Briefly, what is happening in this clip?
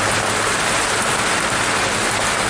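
Heavy rain falling steadily, a dense even hiss of drops.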